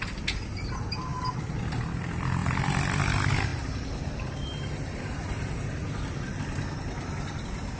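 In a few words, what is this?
vehicle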